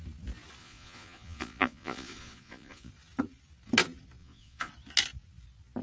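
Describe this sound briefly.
Thin plastic bottle crackling and clicking as fingers press and bend its cut funnel flaps: a handful of sharp clicks at uneven intervals.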